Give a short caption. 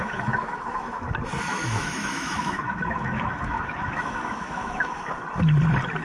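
Scuba diver breathing underwater through an open-circuit regulator.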